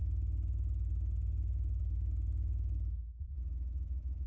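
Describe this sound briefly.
SVS PB-16 Ultra ported 16-inch subwoofer playing very loud infrasonic test tones, stepping from 19 Hz to 20 Hz to 21 Hz with a brief break between each, heard as a deep steady rumble with a buzz of overtones; the last tone flutters quickly in level.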